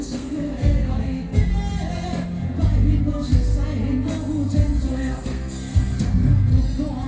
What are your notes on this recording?
anti-nuclear protesters, Former Vice President speech, Sony PCM D50 + Soundman OKM II